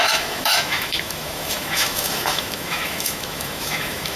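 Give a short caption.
Small kitchen knife clicking and scraping against the plastic bowl and steel sink while charred skin is peeled off roasted tomatoes.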